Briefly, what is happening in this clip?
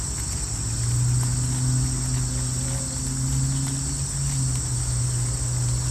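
Steady summer insect chorus, crickets trilling continuously in high, even bands.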